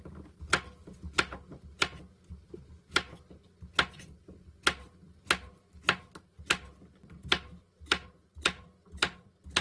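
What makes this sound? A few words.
knife chopping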